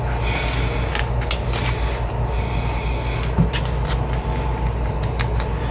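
Light rustling of a paper sticker sheet and scattered small clicks as metal tweezers pick stickers off and press them onto a planner page, over a steady low hum.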